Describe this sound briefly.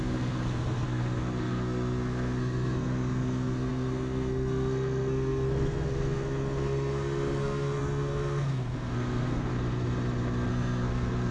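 Blade 250 quadcopter's motors and propellers humming steadily in flight, heard from its onboard camera over a rush of wind and prop wash. The pitch shifts a few times.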